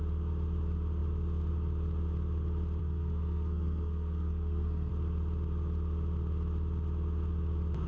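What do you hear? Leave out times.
Cessna 172's piston engine and propeller droning steadily in flight.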